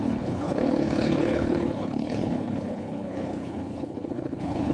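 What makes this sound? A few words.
motorcycle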